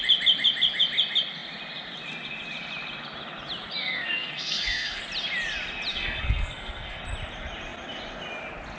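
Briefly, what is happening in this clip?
Songbirds singing: two long, rapid trills of evenly repeated high notes.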